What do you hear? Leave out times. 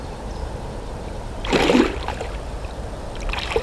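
A small wels catfish splashing and thrashing at the water's surface as it is played on a rod beside a float tube: a few separate splashes.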